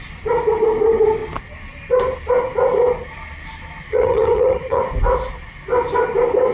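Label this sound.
toy dog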